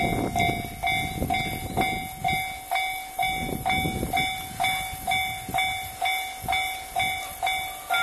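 Japanese railway crossing warning bell ringing in an even, repeating ding-ding, about two and a half strikes a second, signalling an approaching train. A second, higher ringing tone joins in near the end.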